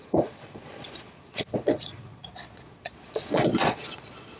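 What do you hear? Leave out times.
Hands working small metal parts and wiring at a chainsaw's ignition points housing: scattered light clicks, taps and rustles, with a few sharper metallic knocks.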